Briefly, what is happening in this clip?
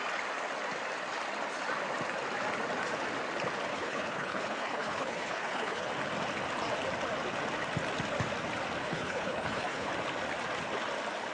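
Shallow stream water running over a low line of stones, a steady rushing and splashing.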